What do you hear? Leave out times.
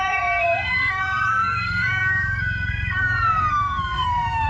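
Emergency-style sirens wailing, rising and falling repeatedly.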